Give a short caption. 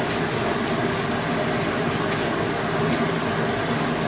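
Wood lathe running with a steady hum while sandpaper is pressed by hand against the spinning wooden blank, giving a continuous rubbing hiss: the blank is being sanded smooth.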